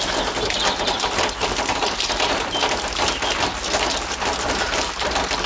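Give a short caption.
Rain falling steadily, a dense patter of drops, with water spilling over a roof gutter.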